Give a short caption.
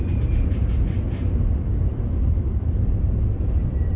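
Electric commuter train running, heard from inside the cab.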